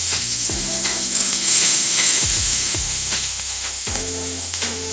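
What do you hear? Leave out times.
Chopped onion sizzling in hot oil in an aluminium karahi, stirred with a metal spatula that scrapes and clicks against the pan.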